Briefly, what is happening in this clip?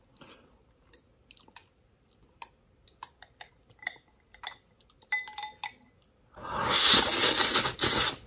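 Close-miked eating of noodles: faint clicks of chopsticks against a glass bowl.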